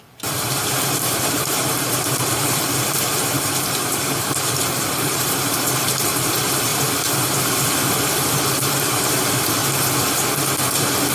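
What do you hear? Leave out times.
Rain-and-crackling-fire ambience.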